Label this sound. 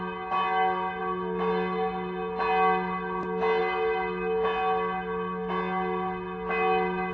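church bell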